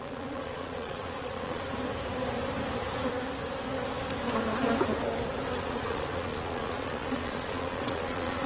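A large colony of honey bees buzzing over the open top of a hive box crowded with bees: a steady, wavering hum.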